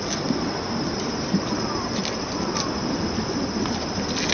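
Steady high-pitched drone of forest insects, with a few short crackles and rustles of leaves and twigs at intervals.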